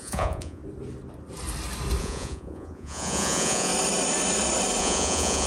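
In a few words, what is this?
firewood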